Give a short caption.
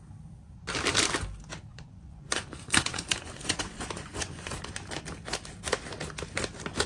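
Plastic packaging crinkling and tearing as a jigsaw puzzle is unboxed, with scissors cutting open the clear plastic bag of cardboard pieces. It comes in several separate stretches, with many small clicks of handling in the longest one.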